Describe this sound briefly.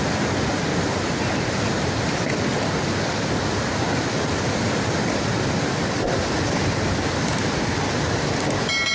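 Fast, turbulent mountain river rushing steadily over rocks.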